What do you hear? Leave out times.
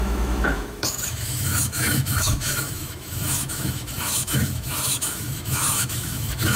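Bark River Bravo EDC knife blade stroked across a 2000-grit water stone in a long run of quick, rasping strokes.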